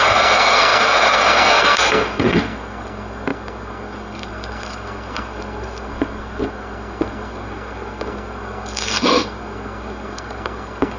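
Electric heat gun blowing steadily for about two seconds while the vinyl graphic is warmed to soften it, then switched off with a click, followed by a couple of knocks. After that come faint taps and rubbing of fingers pressing the vinyl onto the plastic body, with a short rustle near the end.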